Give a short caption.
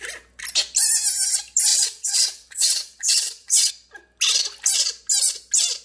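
Baby macaque crying in short, high shrieks over water splashing as it is washed in a basin.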